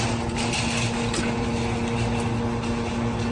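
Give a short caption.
Steady low electrical hum from a water refill vending machine, with a few sharp metallic clicks as coins are fed into its coin slot.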